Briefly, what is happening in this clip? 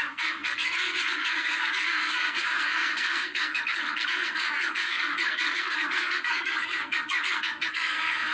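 A flock of helmeted guineafowl calling loudly in a fast, continuous chatter of repeated notes.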